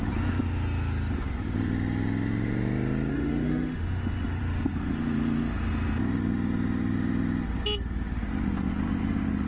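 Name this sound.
motorcycle exhaust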